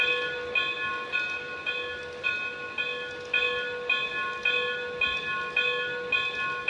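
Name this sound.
model train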